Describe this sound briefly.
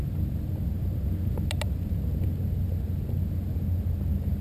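Steady low rumble of wind on the camera's microphone, with a few faint sharp ticks.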